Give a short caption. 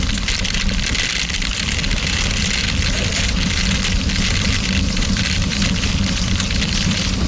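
Bicycle tyres rolling fast over loose sandy gravel, a steady gritty crunching hiss mixed with wind noise on the bike-mounted camera.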